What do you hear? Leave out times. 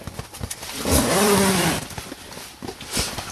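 Zipper of a pop-up hunting blind's door being pulled open.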